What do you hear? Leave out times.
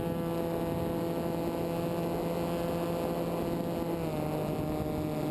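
Knurrus FPV flying wing's motor and propeller heard from the onboard camera.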